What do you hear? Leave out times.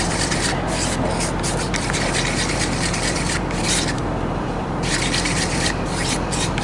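Wooden craft stick stirring thick metallic acrylic paint and Floetrol in a paper cup.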